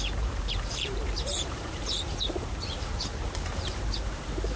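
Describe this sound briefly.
A flock of Eurasian tree sparrows chirping, many short high chirps coming in busy flurries with thinner spells between, with the flutter of wings as birds land and take off. A steady low rumble runs underneath.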